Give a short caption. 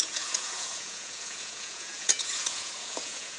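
Mutton and potato curry sizzling in a metal kadai as a spatula stirs and scrapes through it.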